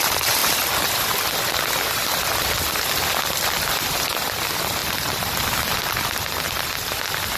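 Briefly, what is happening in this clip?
Heavy rain falling: a steady hiss with many scattered sharp ticks of individual drops.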